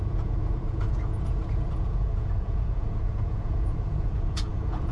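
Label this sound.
truck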